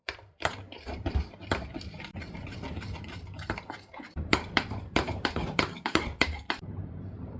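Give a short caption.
Metal spoon clinking, knocking and scraping against a mixing bowl at an irregular pace while flour is folded into cake batter by hand.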